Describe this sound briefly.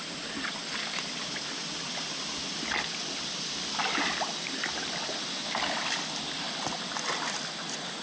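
Shallow muddy creek water flowing with a steady trickling hiss.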